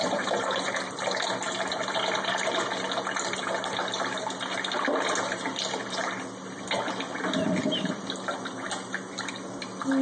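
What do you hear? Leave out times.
Thin stream from a running kitchen tap trickling into shallow water in a stainless steel sink.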